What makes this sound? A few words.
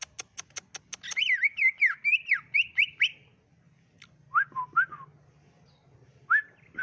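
leafbird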